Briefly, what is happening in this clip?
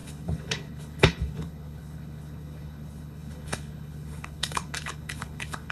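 A deck of tarot cards being shuffled by hand.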